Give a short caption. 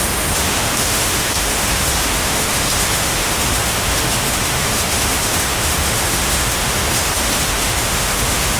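Steady rain falling: an even hiss with fine drop ticks scattered through it.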